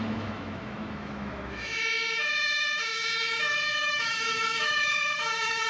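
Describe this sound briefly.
German two-tone fire-engine siren (Martinshorn) switching back and forth between two pitches.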